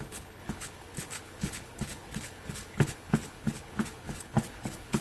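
Fork pricking the raw shortcrust pastry base in a tart tin: a run of soft taps, sparse at first, then about three a second and louder from about one and a half seconds in.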